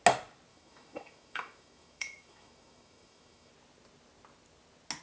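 Kitchen utensil handling while salt is spooned into a pot of soup: a sharp click, a few soft clicks and a brief ringing clink, then quiet, then two more clicks near the end.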